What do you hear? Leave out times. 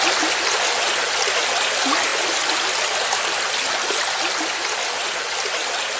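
Steady rush of flowing water, like a stream.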